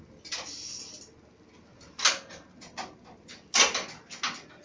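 Irregular clicks and knocks from a manual rotary screen-printing press being handled. There is a sharp tap about two seconds in and a cluster of knocks near four seconds.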